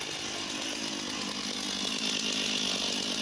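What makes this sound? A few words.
chainsaw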